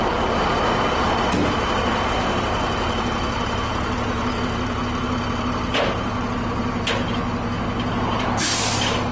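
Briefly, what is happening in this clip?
Flatbed tow truck's engine idling steadily.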